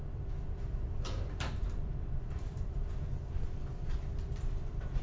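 Steady low rumble and hum of a room, with a series of short clicks and knocks scattered through it; the loudest two come close together about a second in.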